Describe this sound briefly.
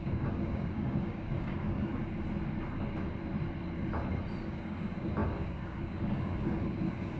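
Train running along the track, heard from on board: a steady low rumble of wheels on rail, with a few faint clicks now and then.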